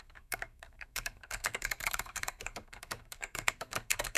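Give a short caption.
Continuous touch-typing on a Dell AT101 keyboard with click-modded Alps SKCM Black switches: a dense run of sharp, clicky keystrokes, broken by a few brief pauses.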